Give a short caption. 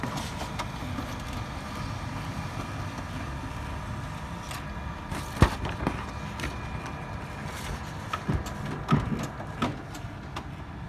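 HP Color LaserJet Pro MFP M277fw laser printer running a print job.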